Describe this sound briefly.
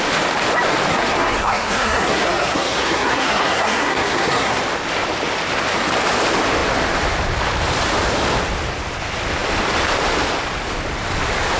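Wind on the microphone over a steady wash of water, with low gusty rumbles here and there. Brief high calls are scattered through the first two-thirds.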